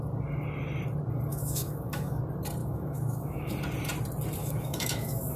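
Metal barbecue tongs clicking against a charcoal grill's grate and the chicken drumsticks as they are turned, a few sharp clicks spread through, over a steady low hum.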